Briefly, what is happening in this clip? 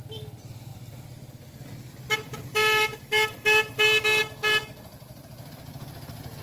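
Motorbike engine running steadily.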